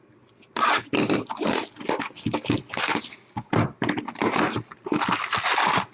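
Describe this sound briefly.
Plastic shrink wrap being cut and torn off a sealed trading-card box: a run of irregular ripping and crinkling strokes.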